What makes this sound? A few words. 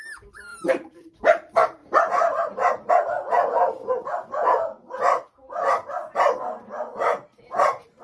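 puppy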